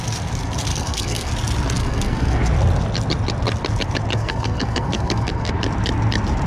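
A steady low rumble with a quick run of sharp clicks, about six a second, from about halfway through until near the end.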